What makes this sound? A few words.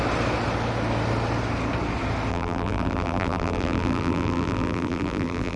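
backhoe loader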